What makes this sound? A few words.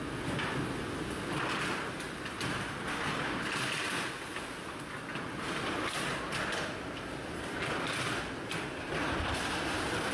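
wind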